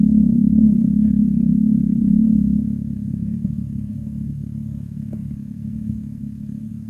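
A low, steady engine hum that fades gradually, like a motor vehicle running and moving away.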